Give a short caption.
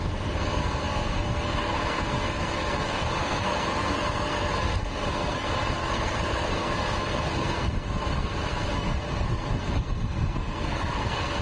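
K-Lion Santa 200 quad bike's engine running at steady road speed, with wind buffeting the microphone.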